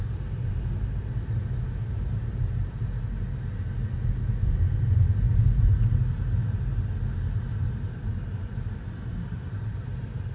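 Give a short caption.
Low, steady rumble of a car's engine and tyres heard from inside the cabin while driving slowly.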